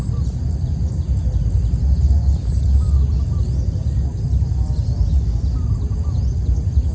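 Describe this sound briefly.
Open-air rural ambience with wind buffeting the microphone in uneven gusts.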